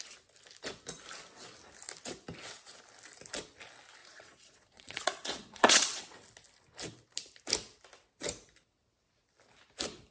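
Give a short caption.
Hands kneading, squeezing and stretching a large mass of glittery slime, giving irregular sticky crackles and squishes with small pops.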